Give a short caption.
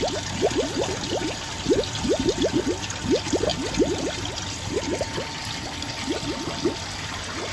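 Water pouring out of clear plastic pipes into plastic tubs, with constant gurgling and bubbling.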